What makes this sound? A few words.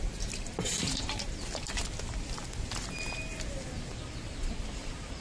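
wok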